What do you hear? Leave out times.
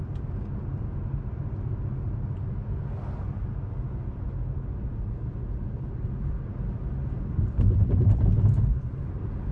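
Car driving, heard from inside the cabin: a steady low rumble of engine and tyre noise.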